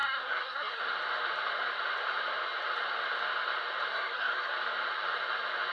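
Steady hiss from the speaker of a 2 m FM transceiver with its squelch open, tuned across empty channels with no station coming through.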